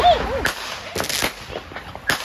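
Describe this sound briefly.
Consumer ground fountain firework spraying sparks with a steady hiss, broken by sharp, irregularly spaced cracking pops.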